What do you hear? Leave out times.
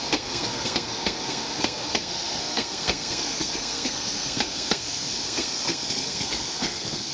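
Meitetsu electric train pulling out of the station.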